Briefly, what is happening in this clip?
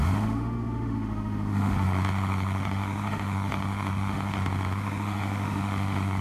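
BMW E70 X5 M's twin-turbo V8, breathing through Active Autowerke downpipes and a Meisterschaft GTC muffler with its valves open, cold-started.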